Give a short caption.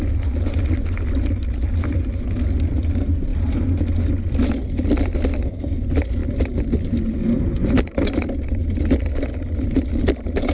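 Bicycle rolling fast over a rough dirt forest trail, heard from the handlebars: a steady loud rumble of wind and tyre noise with frequent irregular rattles and knocks as the bike jolts over bumps.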